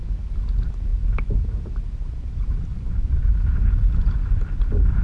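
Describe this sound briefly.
Lake water lapping and slapping against a kayak hull in short, irregular splashes and ticks, over a steady low rumble of wind on the microphone.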